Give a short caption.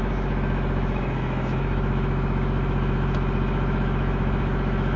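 Tractor engine running steadily.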